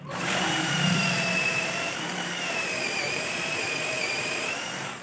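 Cordless drill running under load, drilling a hole into plywood through a wooden guide block. The motor whine starts about half a second in, holds a fairly steady pitch with a slight dip midway, and stops shortly before the end.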